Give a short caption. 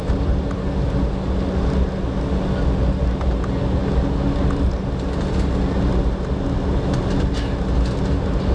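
Cabin noise of an Embraer 190 taxiing, its General Electric CF34-10E turbofans running at taxi power: a steady hum with a strong low rumble, heard from inside the cabin.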